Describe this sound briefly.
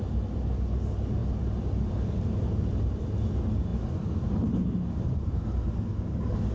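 Inside a Stadler GTW diesel light rail car of the River Line under way: a steady low rumble and drone of the diesel engine and wheels on the track.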